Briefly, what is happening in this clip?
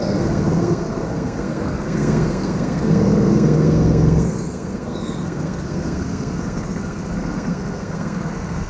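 Onboard sound of a rental go-kart lapping.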